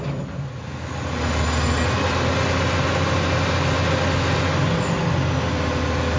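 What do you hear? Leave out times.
Hitachi ZX450LC excavator's six-cylinder diesel engine running steadily, with a thin high whine that rises, holds and falls away several times.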